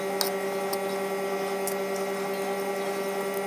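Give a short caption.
A steady electrical hum with faint, scattered clicks and light scraping of a metal teaspoon on a bowl and soft dough, as a chopped dill and garlic filling is spooned into the tops of unbaked buns.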